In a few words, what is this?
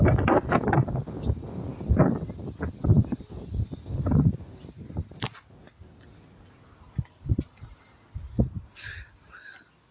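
wind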